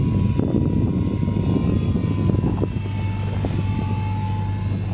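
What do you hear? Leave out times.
Radio-controlled PC-6 Porter model plane's motor and propeller at low throttle: a thin whine that slowly falls in pitch as the plane comes in slow with flaps down to land, over a steady low rumble.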